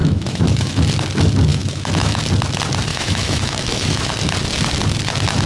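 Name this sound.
fireworks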